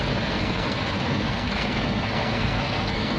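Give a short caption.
Heavy rain on a vehicle with its engine running, heard from inside the cabin while driving through floodwater.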